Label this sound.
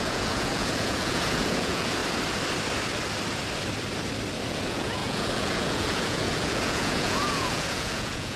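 ocean surf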